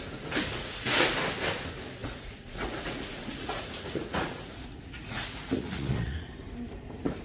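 Unpacking noises: rustling of bags and scattered knocks and clicks as things are handled and put away, with no steady sound underneath.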